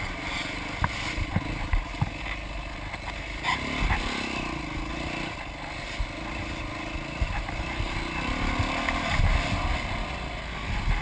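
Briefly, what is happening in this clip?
Off-road dirt bike engine, heard from on board, revving up and down as the rider races over a dirt track, with frequent low thuds and rumble from the rough ground.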